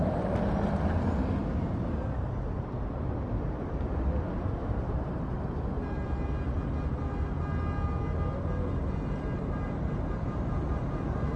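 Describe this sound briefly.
Heavy truck diesel engines as tractor units pull away one after another.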